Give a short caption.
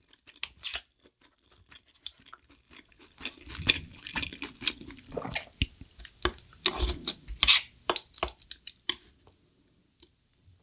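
Close-miked chewing of braised abalone and rice, a dense run of small clicks and smacks. It comes in two long spells with a short break between, during which there are only a few single clicks.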